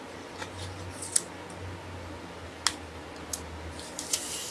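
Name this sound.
trading cards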